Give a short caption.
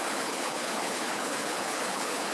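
Shallow mountain stream running over a stony bed and small riffles: a steady, even rush of water.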